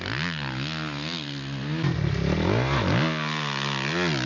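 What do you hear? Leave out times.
Suzuki RM-Z450 motocross bike's single-cylinder four-stroke engine revving hard and backing off again and again as it is ridden, its pitch rising and falling with the throttle over several passes.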